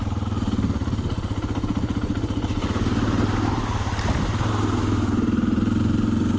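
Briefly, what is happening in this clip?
Kawasaki KLX dirt bike's single-cylinder four-stroke engine running on the trail, heard from the handlebars, its pitch rising and falling as the throttle is worked.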